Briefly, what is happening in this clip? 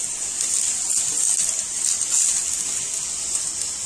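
Ghee sizzling on a hot tawa under a paratha, with a steel spoon scraping over it as the ghee is spread.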